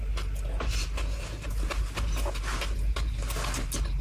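Close-up mouth sounds of someone eating bread: many small, irregular clicks and smacks from chewing, over a low steady hum.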